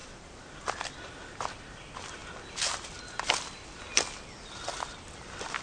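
Footsteps of a person walking down a dirt forest trail strewn with stones and dry leaves, a sharp step roughly every two-thirds of a second at a steady walking pace.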